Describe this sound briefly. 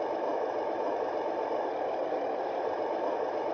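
Radio-controlled 12-wheel dump truck running with a steady mechanical whir while its hydraulic ram tips the gravel-loaded bed.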